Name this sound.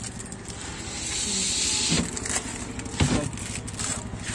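vehicle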